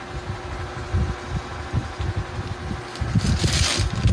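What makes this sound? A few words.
plastic bag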